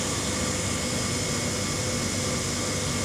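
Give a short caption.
Jooke template sewing machine running idle between sewing cycles: a steady mechanical hum with a constant whine.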